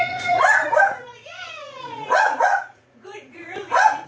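A dog whining and yipping in a run of high cries that slide down in pitch, one drawn out. It is a dog protesting while it waits for its turn.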